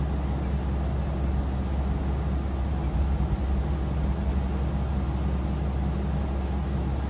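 A steady low mechanical hum with a constant rumble of background noise, unchanging throughout.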